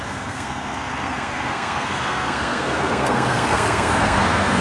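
A road vehicle approaching, its engine hum and tyre noise growing steadily louder over the last few seconds.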